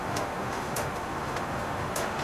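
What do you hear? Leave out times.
Steady rain falling.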